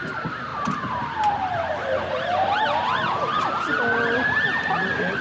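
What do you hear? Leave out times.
Emergency vehicle siren in a slow wail.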